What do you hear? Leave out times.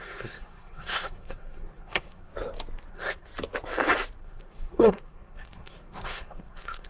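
Close-up eating sounds of a cooked hermit crab being bitten and sucked: repeated sharp crunches and cracks of shell, with wet sucking and chewing in between.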